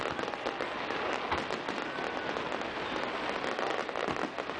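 Aerial fireworks shells bursting: a dense run of quick pops and crackles from crackling stars, with a few heavier bangs among them.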